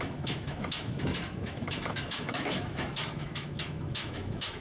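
Inside a car driving slowly over a bumpy dirt track: a steady low engine hum under many irregular sharp knocks and rattles from the bouncing car.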